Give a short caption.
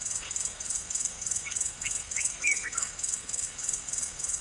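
Insects trilling in a steady, evenly pulsing high-pitched chorus.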